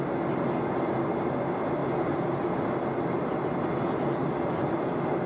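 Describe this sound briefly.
Steady cabin noise inside a Boeing 737-800 in flight: the constant rumble of its CFM56 jet engines and the rush of air over the fuselage, with a faint steady whine above it.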